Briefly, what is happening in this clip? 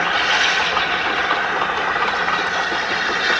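LNER A4 Pacific No. 4464 Bittern, a three-cylinder steam locomotive, working a passenger train past.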